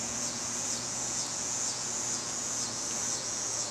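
Steady outdoor background: a high, gently pulsing hiss over a low steady hum, with no distinct event.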